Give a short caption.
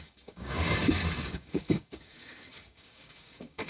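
Rustling and scuffing in the stall's sawdust bedding as a newborn foal is handled and moves its legs.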